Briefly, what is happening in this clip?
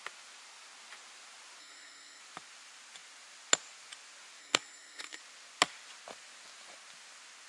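A small hand pick striking the forest floor as ground is dug and cleared. It comes as sharp single strikes.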